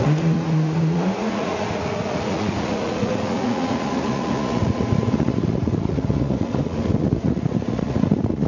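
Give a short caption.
Twin inboard engines of a Yamaha 242 Limited jet boat accelerating hard.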